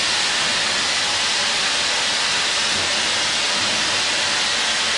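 Burgsmüller L5.4 thread whirling head cutting a steel screw element, its ring of cutters turning around the workpiece. It makes a loud, steady, high hiss with no break.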